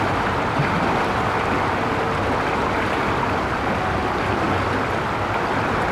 River flow and funeral bells in the distance.
Tech Note : Sony PCM-D100 internal microphones, wide position.